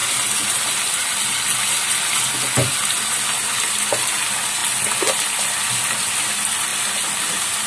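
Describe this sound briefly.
Onions and chili paste frying in oil in a frying pan: a steady sizzling hiss, with a few light knocks as the plastic spatula stirs against the pan.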